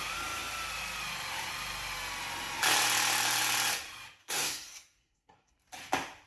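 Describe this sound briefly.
Cordless drill boring pilot holes through a wooden cabinet drawer front, run in repeated bursts that start and stop abruptly, the motor pitch rising and falling with the trigger.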